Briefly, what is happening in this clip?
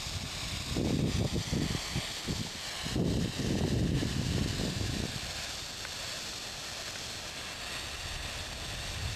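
Shay geared steam locomotive hissing steam as it moves slowly past, a steady high hiss.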